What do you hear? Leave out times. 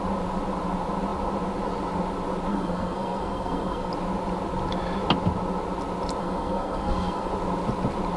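Steady hum inside a stationary BMW M135i's cabin.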